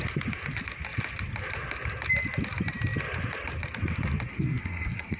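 A bicycle rolling along a paved path, with irregular rattling clicks and a low rumble of wind and road on the microphone. A brief high whistle, falling slightly, comes a little over two seconds in.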